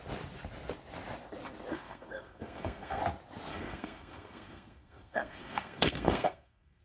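A fabric backpack being handled and shifted about: irregular rustling with zipper sounds. It ends in a louder burst of rustling about five and a half seconds in, after which it goes nearly quiet.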